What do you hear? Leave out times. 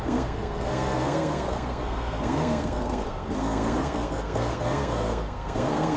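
Enduro motorcycle engine, heard on board, revving up and down continuously as the rider works the throttle over the course.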